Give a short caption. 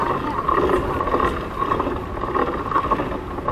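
Traffic and road noise heard while riding a Citi Bike through city streets.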